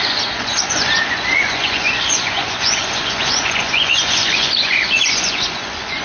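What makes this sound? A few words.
songbird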